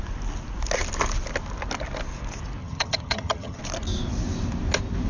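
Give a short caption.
Plastic clicks and rustling from a Polaroid 600 instant camera being loaded.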